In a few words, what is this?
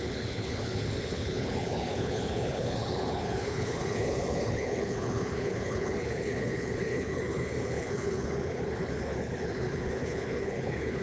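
jet aircraft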